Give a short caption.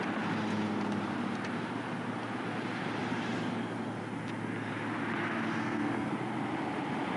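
Street traffic.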